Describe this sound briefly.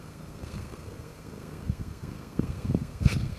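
Tortoiseshell cat purring close to the microphone, a low steady flutter.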